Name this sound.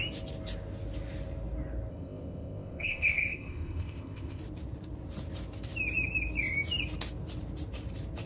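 bird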